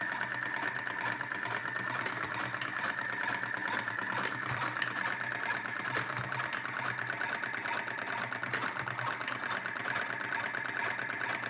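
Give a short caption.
Small 12-volt motor of an electric cigarette-tube filling machine with an automatic tobacco hopper, running steadily with a rapid buzzing whir.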